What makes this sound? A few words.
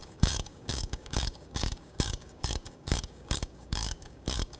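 ratchet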